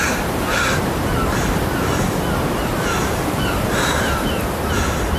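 Birds calling: four short calls stand out over a steady run of small, quick, falling chirps.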